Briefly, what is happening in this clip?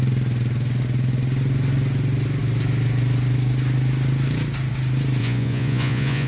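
ATV engine running at a fairly steady speed.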